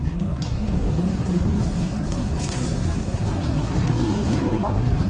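Steady low rumble of a motor vehicle engine running.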